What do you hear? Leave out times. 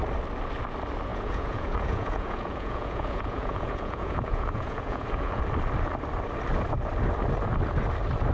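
Electric scooter ride: wind rushing over the action camera's microphone and tyres rumbling over the ground, a steady noise without a break.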